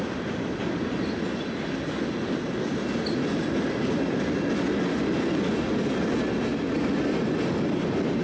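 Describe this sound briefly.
Freight cars of a long mixed freight train rolling past: a steady rumble and clatter of steel wheels on the rails.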